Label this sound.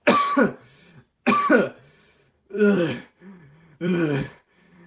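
cough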